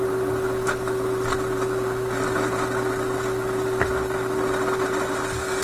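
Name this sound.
tube radio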